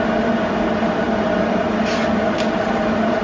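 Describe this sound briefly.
Hobart Handler 140 MIG welder welding steel.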